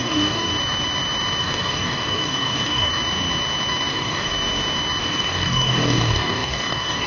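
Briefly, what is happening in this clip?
A steady high-pitched whine with evenly spaced overtones over a constant hiss, unchanging throughout.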